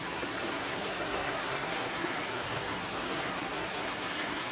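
Diesel locomotive approaching under power, heard as a steady rushing engine noise with a faint low hum.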